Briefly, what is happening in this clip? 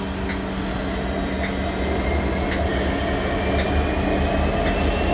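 Heritage mainline diesel locomotive engine running at idle, a steady multi-toned note.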